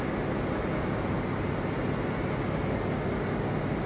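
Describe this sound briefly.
Steady, loud din of a ship's engine room: running machinery such as diesel generators, pumps and ventilation blending into one even roar.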